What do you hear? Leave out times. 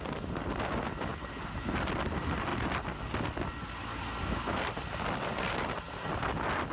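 Sikorsky S-64 Skycrane helicopter taking off.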